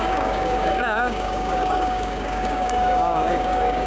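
Crowd of men calling and talking around a vehicle, the loudest call about a second in, over a steady single high-pitched tone.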